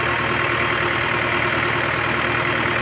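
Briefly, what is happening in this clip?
Backhoe loader's diesel engine idling steadily, its note shifting several times as the bucket arm is worked.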